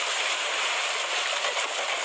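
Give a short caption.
Steady loud rushing noise with no clear pitch and no separate knocks, holding an even level throughout.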